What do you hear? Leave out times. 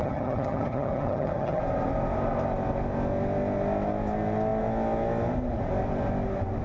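Toyota 86 race car's 2.0-litre flat-four boxer engine under hard acceleration, heard from inside the cabin: the engine note climbs steadily for long stretches.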